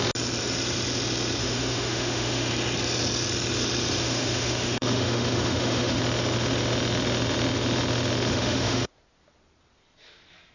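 Shoe repair finishing machine running steadily with a low hum while a boot's heel edge is held against its sanding wheel. The noise jumps at two hard cuts and stops abruptly near the end, leaving faint handling sounds.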